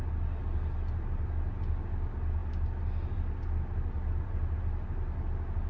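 Steady low hum with a faint hiss inside a parked car's cabin, with a couple of faint ticks.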